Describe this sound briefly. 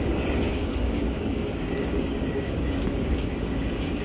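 JR Kyushu 783 Series electric train running, heard from inside the passenger car: a steady rumble from the wheels and rails.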